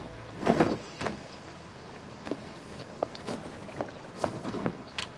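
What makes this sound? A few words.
knocks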